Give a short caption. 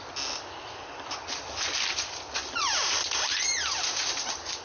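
Puppy scrambling through dry leaves and gravel: bursts of rustling and scuffing.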